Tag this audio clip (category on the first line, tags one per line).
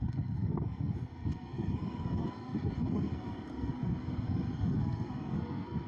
Sound effects > Vehicles
drive
tram
vehicle